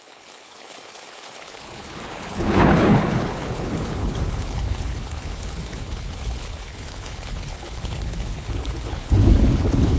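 Thunderstorm: steady rain fading in, then a crack of thunder about two and a half seconds in that rolls on into a long low rumble. A second loud peal of rumbling thunder starts near the end.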